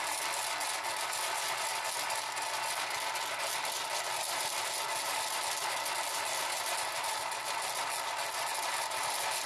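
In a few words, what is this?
sugar pearls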